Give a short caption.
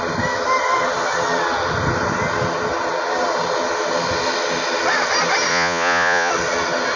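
Chickens clucking and a rooster crowing several times, over a steady, even hum from a distant Cebu Pacific ATR 72 turboprop airliner taxiing on the runway.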